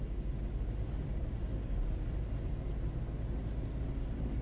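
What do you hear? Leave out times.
Car driving on a street, heard from inside the cabin: a steady low rumble of engine and tyre noise.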